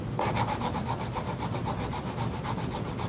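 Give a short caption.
A Navneet Yuva yellow coloured pencil rubbing across sketchbook paper in quick back-and-forth shading strokes, faint and continuous. The pencil is layering yellow over an orange-to-green gradient to blend the colours.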